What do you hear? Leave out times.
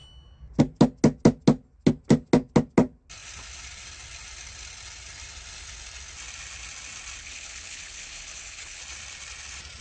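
Filing rasps on a small silver ring band, broken by three quick runs of taps from a white-faced mallet on the ring over a bench block; the taps are the loudest sounds.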